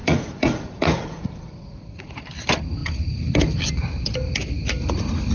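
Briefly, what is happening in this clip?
Hammer striking a steel punch against a ground-through lug nut and stud on a wheel hub, driving them out.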